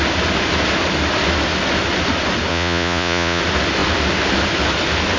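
Small waterfall pouring into a rock pool: a steady rush of falling water.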